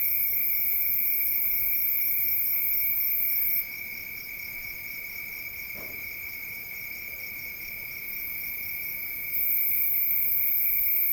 CILAOS 40 route du Bras des Étangs - 20190122 205302
Chaude nuit d'été, les chiens se sont tenus à peu près tranquille c'est pas souvent que ça arrive. Évité de mettre le micro trop près de l'herbe, mais sur le balcon de la maison, car sinon les sauterelle conocéphales saturent l'enregistrement.
Ce mois de janvier est particulièrement chaud. Il fait 17° à 1400m et 20° à 1100m (la nuit)
fichier de 40mn (1h ne passe pas) recadré avec audacity 320 kb/s
Prise de son ZoomH4N niveau 92
Réunion, 22 January 2019, 20:53